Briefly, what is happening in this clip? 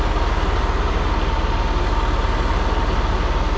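Semi-truck tractor's diesel engine idling steadily, with a steady thin whine over the rumble, left running to build air pressure in the air brake system.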